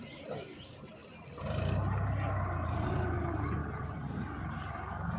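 Sonalika diesel tractor's engine pulling a trailer loaded with wet soil through mud. It runs quieter for the first second and a half, then comes back louder and holds steady under load.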